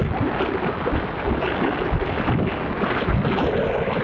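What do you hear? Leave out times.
Loud, steady wind noise buffeting a phone's microphone, a continuous rumble and hiss.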